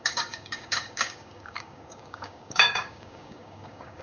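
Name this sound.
utensils on glass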